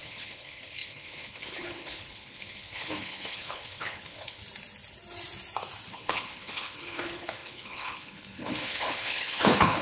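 Hot oil with a tempering of red chillies, dals and curry leaves sizzling steadily in a nonstick frying pan as thick ground chutney is added, with scattered light clicks and knocks of the utensil. Near the end it grows louder as the chutney is stirred and scraped through the hot oil.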